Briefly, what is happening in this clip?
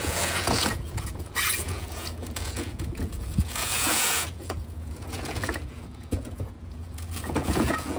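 A cardboard box and its styrofoam packing being handled: irregular rustles, scrapes and knocks as the styrofoam insert is slid out of the box and set down on concrete.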